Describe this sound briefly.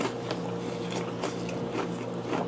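Close-up chewing of a mouthful of vinegar-cured mackerel sashimi (shime saba) wrapped with raw onion and radish sprouts, with irregular sharp clicks of the bite being worked.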